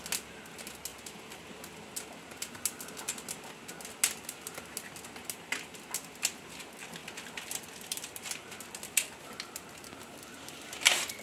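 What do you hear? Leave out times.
Dry coconut palm leaves crackling as they catch fire.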